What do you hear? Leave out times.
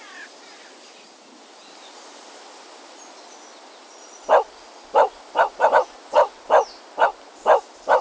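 A small dog barking.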